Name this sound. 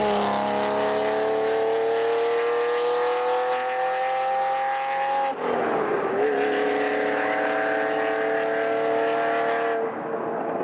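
sports car engine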